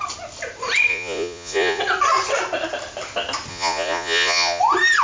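A young girl laughing and squealing with delight. A long, high squeal rises and falls near the end and is the loudest sound.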